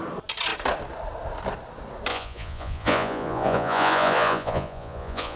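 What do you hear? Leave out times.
Skateboard wheels rolling on concrete, broken by several sharp wooden clacks of the board popping and landing during ollies.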